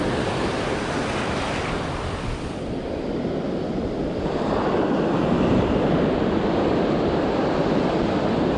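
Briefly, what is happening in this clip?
Ocean surf breaking and washing up the beach, a steady rush that swells and eases with the waves, with wind buffeting the microphone.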